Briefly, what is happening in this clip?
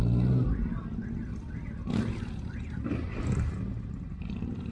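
Motorcycle engines running as a group of bikes rides off slowly over gravel, the engines swelling now and then as riders open the throttle.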